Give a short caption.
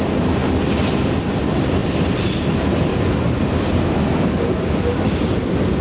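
Freight train cars rolling past: a steady rumble of steel wheels on the rails, with a few brief high-pitched wheel squeals.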